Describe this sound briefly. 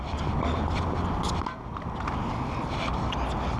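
Tennis balls struck by rackets and bouncing on a hard court during a rally.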